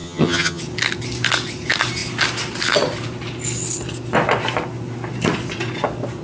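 Sharp, irregular clicks and knocks of bottles and a black pepper grinder handled on a stone countertop, with crunching of the grinder as peppercorns are ground into the dipping oil.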